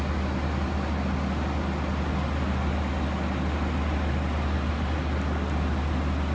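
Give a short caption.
Steady airliner cabin noise in flight: an even rush of air over a constant low engine drone.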